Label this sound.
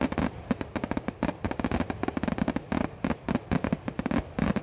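fireworks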